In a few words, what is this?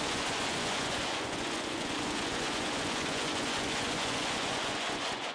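fireworks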